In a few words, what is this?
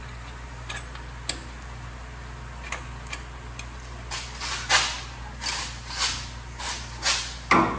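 nuts and washers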